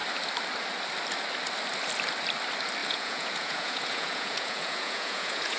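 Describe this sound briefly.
Fast river rushing steadily over rocks and rapids.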